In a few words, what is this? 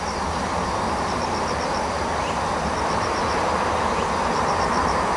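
insect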